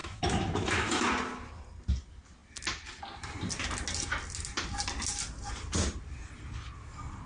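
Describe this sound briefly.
Metal tool clinking and scraping against a small electric motor's stator clamped in a steel bench vise as its copper windings are pried out: irregular sharp clicks and knocks with rasping scrapes between them.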